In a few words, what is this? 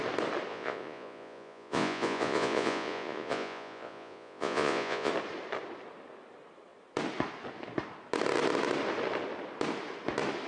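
fireworks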